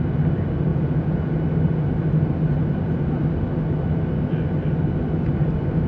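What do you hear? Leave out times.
Steady jet airliner engine noise heard inside the passenger cabin while the plane taxis, an even drone with a low hum.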